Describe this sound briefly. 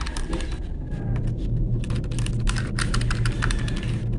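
Keys of a Casio fx-85MS scientific calculator being pressed in quick, irregular succession: a run of small clicks as symbols are keyed in.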